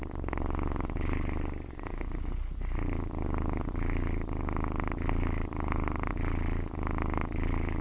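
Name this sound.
cat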